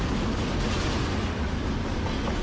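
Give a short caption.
Double-stack intermodal freight train rolling steadily past close by: a continuous rumble of steel wheels on rail with a clickety-clack over the rail joints.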